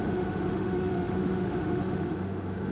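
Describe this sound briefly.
Small window air conditioner running: a steady hum with several held tones over even fan noise.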